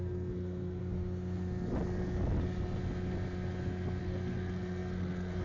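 Small outboard motor on an aluminum jon boat running steadily at speed, with a brief rush of wind on the microphone about one and a half seconds in.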